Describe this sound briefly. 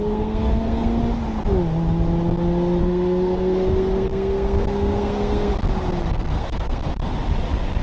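Mazda ND Miata's four-cylinder engine, breathing through new Hooker headers and an HKS exhaust, accelerating through the gears.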